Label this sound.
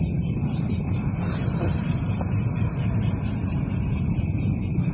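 insects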